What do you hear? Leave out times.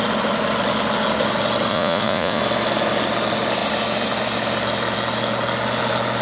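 Cockshutt 40 tractor's engine running steadily under load while pulling a weight-transfer sled, easing slightly in loudness over time.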